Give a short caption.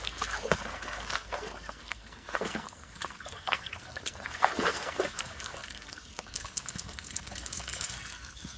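Spaniels wading and splashing in a shallow muddy stream, with water sloshing and trickling.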